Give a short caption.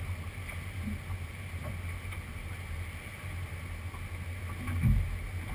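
Steady low rumble of wind and water around a small fishing boat.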